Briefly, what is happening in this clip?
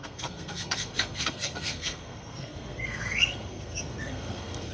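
Indian ringneck parakeets calling.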